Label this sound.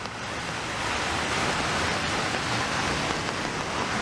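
storm noise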